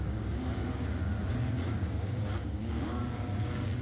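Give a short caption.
250cc four-stroke supercross dirt bikes running on track, their engines revving up and down over and over as the riders work the throttle.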